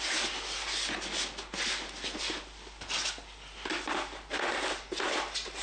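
Hands turning over the plastic casing of a 5 kW diesel parking heater: scattered rubbing, scraping and light knocks, busiest about four to five seconds in.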